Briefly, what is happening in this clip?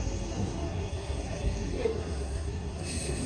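Autorack freight cars rolling past on steel rails: a steady low rumble of wheels and cars.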